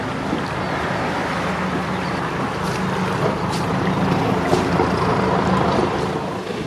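River cruiser's engine running steadily as the boat passes, a low drone over water and wind noise, with a couple of sharp ticks. It drops away suddenly just before the end.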